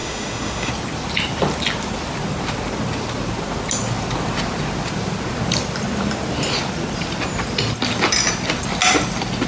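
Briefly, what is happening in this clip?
Close-up eating sounds: a person chewing and slurping rice vermicelli noodles.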